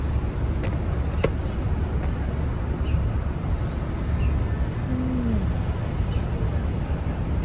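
Outdoor background with a steady low rumble and faint, short high bird chirps every second or so. A single sharp click comes about one and a half seconds in. About five seconds in there is one short, low cooing call that falls in pitch.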